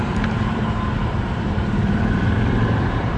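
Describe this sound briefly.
A steady engine or machinery drone with faint wavering tones, like a vehicle or ground equipment running on the ramp.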